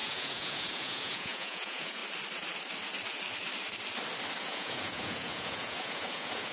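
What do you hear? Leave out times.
Heavy rain pouring down steadily, a dense even hiss of drops on leaves and splashing on wet, puddled ground.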